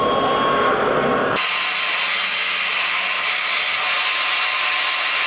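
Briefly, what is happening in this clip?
Metal lathe running.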